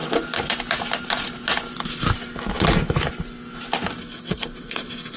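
Irregular light clicks and taps, several a second with a louder knock about two and a half seconds in, as a small metal bolt is handled and threaded in by hand against an engine cover.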